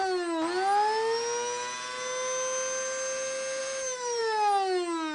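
Electric blade coffee grinder grinding whole coffee beans. The motor whine rises as it spins up, holds a steady high pitch, then falls away as it slows down about four seconds in.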